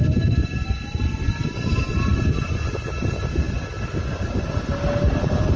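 Metlink FP-class Matangi electric multiple unit pulling away along the platform: wheel rumble and clatter, loudest at the start, with a rising electric traction whine as it gathers speed.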